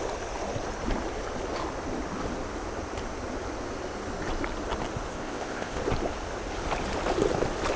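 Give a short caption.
Creek water running steadily over shallow riffles, with a few brief knocks now and then.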